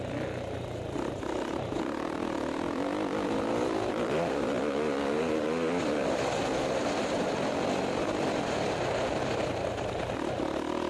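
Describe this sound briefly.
KTM 450 XC-F four-stroke single-cylinder dirt bike engine heard from the rider's helmet camera, revving hard and easing off again as the throttle opens and closes.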